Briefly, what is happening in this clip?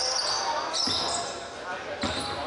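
Indoor basketball game sounds in a large, echoing gym: a basketball bouncing on the hardwood court, short high sneaker squeaks, and players' shouts and calls.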